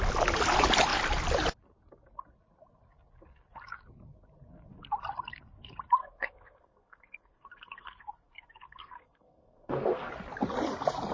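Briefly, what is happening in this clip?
Kayak paddle strokes splashing and dripping in river water, with wind buffeting the microphone.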